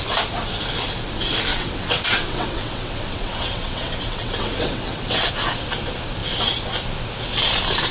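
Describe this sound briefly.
Small scissors snipping through paper, cutting out a paper figure: short irregular snips scattered throughout.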